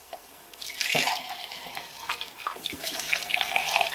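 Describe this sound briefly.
A few light clinks as cinnamon sticks are set into ceramic mugs.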